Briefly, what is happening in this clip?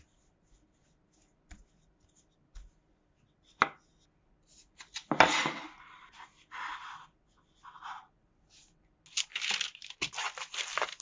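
Bread dough being handled on a parchment-lined baking tray: parchment paper rustling and crinkling in scattered bursts as hands press and shape the dough, with a few light sharp knocks in between.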